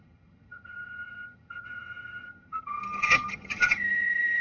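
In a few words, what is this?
clicks and tones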